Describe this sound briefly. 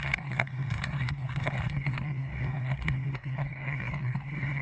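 Steady low rumble of wind and road noise from a moving bicycle, picked up through a bike-mounted camera, with scattered small knocks.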